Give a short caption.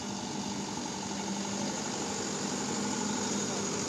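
Truck engine running as the truck rolls slowly past at close range, getting louder as it comes alongside, over a steady low hum.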